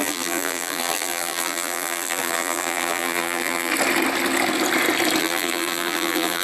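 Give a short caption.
Soaking water pouring in a steady stream from a steel pot of soaked split yellow lentils into a bowl below, the lentils being drained after soaking.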